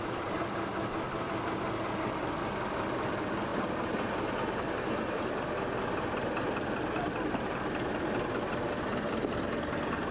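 Small narrow-gauge diesel locomotive engine running steadily at idle.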